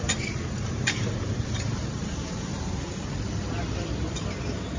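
Metal spatula scraping and knocking on a flat dosa griddle as the dosa cooks, with two sharp clicks in the first second, over a steady low rumble.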